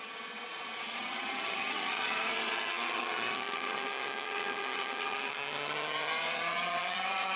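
AC TIG welding arc on aluminum from an AHP AlphaTIG 200X, a steady buzz that rises in pitch as the AC frequency is turned up from 40 Hz toward 200 Hz. It grows louder over the first few seconds, then holds.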